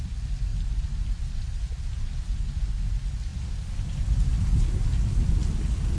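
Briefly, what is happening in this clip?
Heavy rain falling.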